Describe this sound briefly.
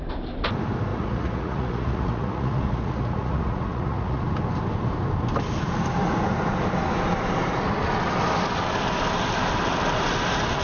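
A car driving in a storm, heard from inside.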